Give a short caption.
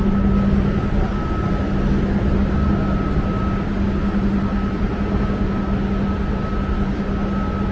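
Steady mechanical hum: a low drone and a higher thin whine that keep the same pitch, over an even wash of city noise.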